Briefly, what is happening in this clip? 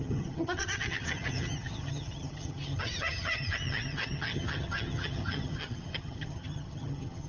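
Laughter in three short spells of quick "ha-ha" bursts, over a steady low hum.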